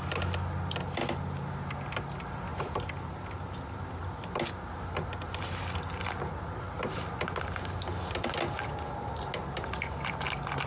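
Irregular small clicks and crackles of fingers picking through shell-on seafood and corn in a plastic tub, over a steady low hum.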